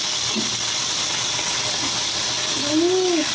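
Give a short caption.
Marinated chicken pieces being dropped by hand into a hot kadai of frying onions and tomatoes, with a steady sizzle throughout.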